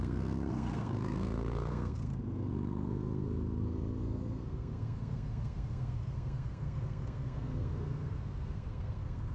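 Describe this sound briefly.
Steady roadway traffic rumble from passing cars.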